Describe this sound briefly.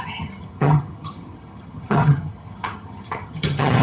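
Kitchen cupboard doors knocking open and shut, with cookware handled as a strainer is got out. There are several sharp knocks.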